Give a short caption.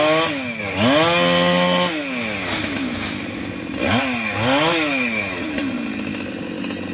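Petrol chainsaw idling steadily.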